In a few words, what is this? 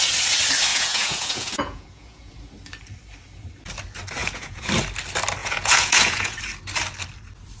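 fried tofu skin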